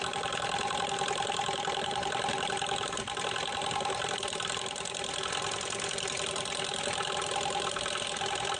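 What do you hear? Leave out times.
Home-built wood lathe running at its slow speed, its electric motor driving the spinning square beam through wooden pulleys in bicycle rims.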